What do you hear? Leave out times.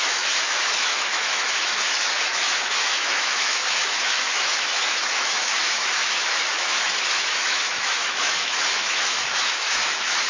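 Theatre audience applauding steadily.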